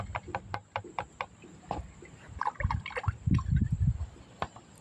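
Water poured into a plastic bottle to fill it, trickling and splashing, with a quick run of plastic clicks and knocks early on as the bottle is handled and a heavier splashy pour about two and a half to three and a half seconds in.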